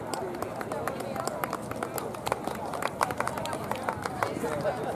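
Outdoor crowd background of distant voices and chatter, with many short, irregular clicks scattered through it.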